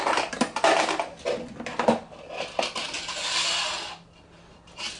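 Wire basket hooks clinking and rattling against a spring-loaded tension rod as the hanging baskets are taken off it, with a longer scraping sound about three seconds in.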